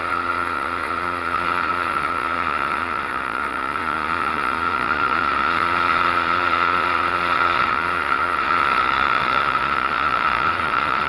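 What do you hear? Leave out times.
Street motorcycle engine running while riding.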